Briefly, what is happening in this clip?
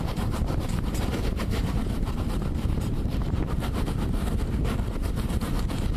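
Steam locomotive no. 506, an ex-LSWR Urie S15 class 4-6-0, working hard at the head of the train: a loud, steady thrash of exhaust and running noise heard from an open carriage window.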